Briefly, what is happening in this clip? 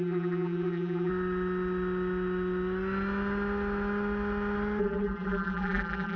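Electric motor and propeller of a Finwing Penguin RC plane whining steadily.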